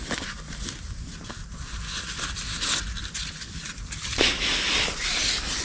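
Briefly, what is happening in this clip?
Soft rustling of a nylon stuff sack and cord being handled and pulled out.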